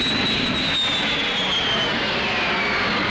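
Jet aircraft passing overhead: a steady rushing roar with a high whine that falls in pitch as the plane goes by.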